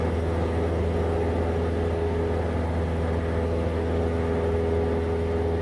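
Steady drone of a Cessna 172's piston engine and propeller heard inside the cockpit during a climbing left turn: an even low hum with a faint steady tone above it.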